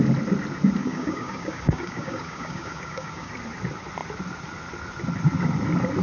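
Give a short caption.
Scuba regulator breathing underwater.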